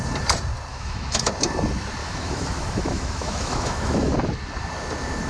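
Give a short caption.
Heavy diesel truck engines running with a steady low rumble.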